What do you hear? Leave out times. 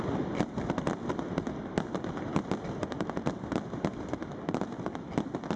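Fireworks display with shells bursting continuously: a rapid, irregular run of sharp bangs and crackling.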